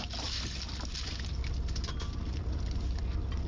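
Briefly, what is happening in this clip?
Fishing boat's engine running with a steady low rumble, while a pile of shells and catch clatters and rattles as it is sorted by hand on the deck, with a hissing, splashing wash over it.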